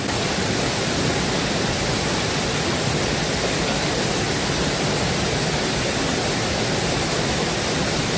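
Steady rush of flowing water from a river or waterfall, an even hiss with no change in rhythm, rising slightly in level about half a second in.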